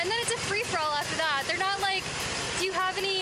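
Mostly a woman's voice talking, over the steady low rumble of a golf cart driving along.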